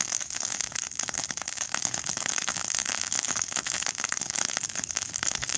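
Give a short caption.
Clump of green grass and reeds burning.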